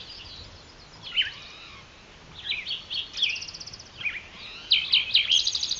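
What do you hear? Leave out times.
Several songbirds singing in an overlapping morning chorus.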